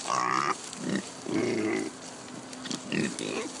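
Kunekune pigs grunting as they feed on pumpkin pieces, with a short, louder pitched call about half a second in, followed by a string of quieter low grunts.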